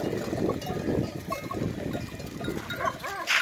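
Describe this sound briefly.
A large herd of goats milling close by: many hooves shuffling and trampling, with bells clinking.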